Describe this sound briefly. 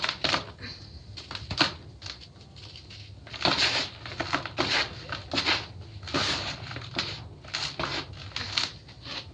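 Hands crumbling and squeezing damp, gritty chunks in a plastic tub.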